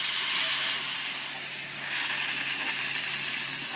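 Steam hissing from the cylinder drain cocks of Isle of Man Railway No.10 'G H Wood', a Beyer, Peacock 2-4-0 tank engine. The hiss eases off for about a second, comes back strongly about halfway through, and cuts off just before the end.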